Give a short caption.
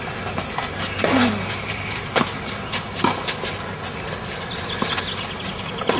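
Tennis ball being hit with rackets and bouncing on the clay court during a doubles rally.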